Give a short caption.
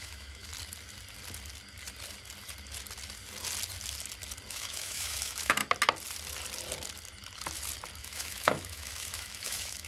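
Light kitchen handling sounds as an ingredient is spooned into a bowl: faint rustling over a steady low hum.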